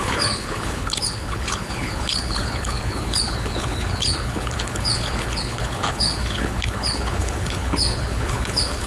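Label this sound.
animal chirp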